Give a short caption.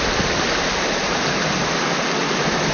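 A mountain river rushing steadily over rapids and chutes, a constant even sound of moving water.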